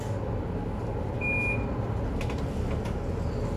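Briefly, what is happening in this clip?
Mercedes-Benz Citaro G C2 articulated bus heard from inside at the front, its engine running and road noise steady as it pulls away and drives.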